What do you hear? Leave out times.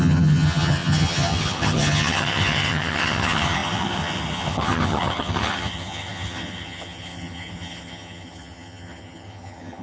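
A dog's board sliding down packed snow.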